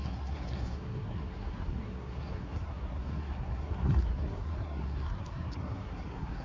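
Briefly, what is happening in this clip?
Steady low rumble of a car driving at road speed, heard from inside the cabin.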